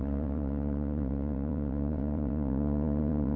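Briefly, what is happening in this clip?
BMW R1200GS Adventure's boxer-twin engine through an Akrapovic exhaust, cruising at steady motorway speed with a constant drone.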